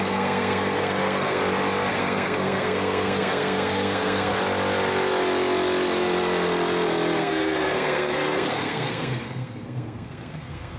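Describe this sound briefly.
Square-body Chevrolet pickup's engine at full throttle pulling a truck-pulling sled.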